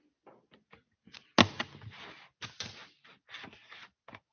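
Irregular clicks and knocks from a laptop being handled at close range, its keys or trackpad being pressed, with one louder thump about one and a half seconds in.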